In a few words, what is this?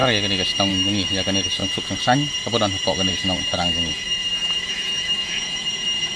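speech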